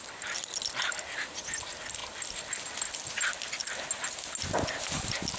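Dogs moving about, with scattered clicks and rustles and a few faint short dog sounds.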